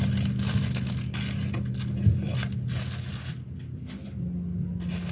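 Plastic chocolate wrappers rustling and crinkling as packs are handled in a cardboard box, with one brief knock a little past two seconds in. Under it runs a steady low hum, and the rustling dies away in the last couple of seconds.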